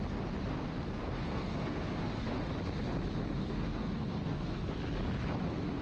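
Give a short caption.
Flexwing weight-shift microlight's engine running steadily, mixed with heavy wind rushing over the microphone.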